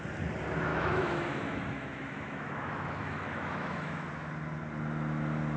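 A motor vehicle going by in an outdoor field recording. A rushing noise swells about half a second in, and a steady engine hum comes in near the end.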